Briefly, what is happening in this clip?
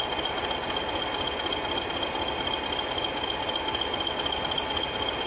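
Diesel locomotive engine idling steadily.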